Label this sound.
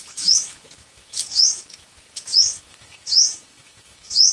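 bird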